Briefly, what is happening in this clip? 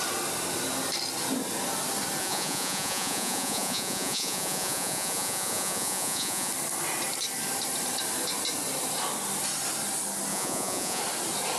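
Irregular metal clinks and ticks of a wrench working the bolts that hold the crusher's blades, over a steady noisy background hiss.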